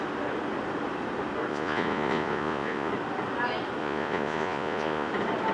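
Electric commuter train running at speed, heard from inside the carriage: a steady rumble and rail noise, with a few sharp clicks from the track.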